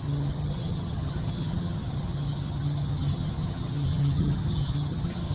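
Outdoor summer ambience: a steady high-pitched chorus of insects over a low rumble of wind and traffic.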